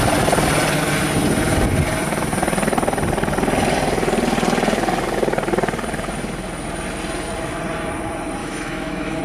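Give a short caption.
Eurocopter EC120B Colibri helicopter hovering low and manoeuvring: its Turbomeca Arrius turboshaft and rotors run with a steady high whine over the rotor noise.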